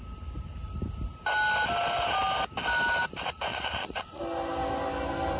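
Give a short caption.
Horn of an approaching Florida East Coast freight's diesel locomotive sounding over a low rumble.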